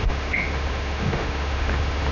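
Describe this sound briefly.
Steady hiss and low hum of an early optical film soundtrack.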